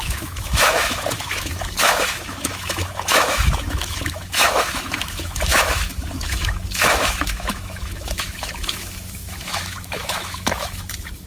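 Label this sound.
water splashing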